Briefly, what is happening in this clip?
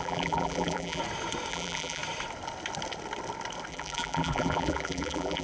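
A scuba diver's exhaled bubbles streaming from the regulator, heard underwater through a camera housing.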